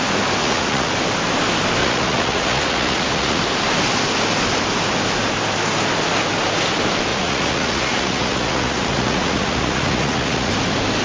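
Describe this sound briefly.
Steady wash of choppy sea waves and surf mixed with strong wind buffeting the microphone, with a faint low steady hum underneath.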